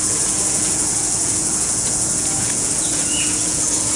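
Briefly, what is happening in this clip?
Cicadas droning in a steady, high-pitched chorus, with a few short bird chirps scattered through it.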